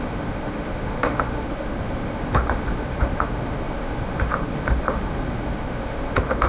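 Computer keyboard keys pressed one at a time while digits of a phone number are typed: about a dozen separate clicks at an uneven pace, in small clusters, over a steady low background noise.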